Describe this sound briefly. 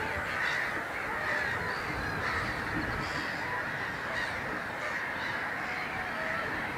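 Dense chorus of many water birds calling together, a steady din.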